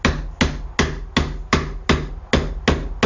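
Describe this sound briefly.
Hammer tapping a tight pine dovetail joint together.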